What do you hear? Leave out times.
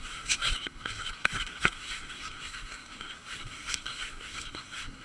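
Handling noise from a small camera worn by a cat as it moves: irregular scraping and rubbing with light clicks.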